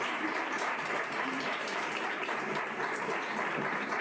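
Audience applauding in a hall, steady clapping throughout.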